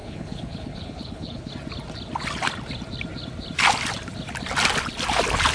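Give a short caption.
Shallow muddy water splashing and sloshing as hands grope through it and the mud underneath.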